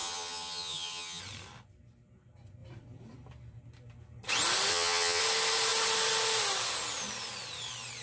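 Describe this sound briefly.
Corded electric drill run in repeated trigger pulls: about six runs, the first two brief. Each run starts with a whine rising as the motor spins up and ends with a falling whine as it coasts down. This is a test run after repair of a fault that had made the drill stop during work.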